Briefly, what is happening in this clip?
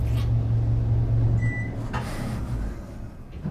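Two people kissing.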